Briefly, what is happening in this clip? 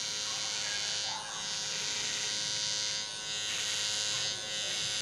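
Electric hair trimmer running with no guard, cutting hair: a steady motor buzz with a strong high whir.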